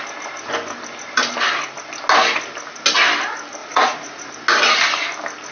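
A spatula stirring and scraping through simmering gravy in a pan, about ten separate strokes, each sharp at the start and trailing off. The cornflour paste just added is being mixed in to thicken the gravy.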